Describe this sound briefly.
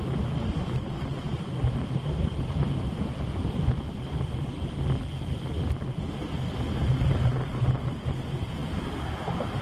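Wind buffeting the microphone of a bicycle-mounted camera, a steady low rumble with road and tyre noise, as a road bike rides at speed.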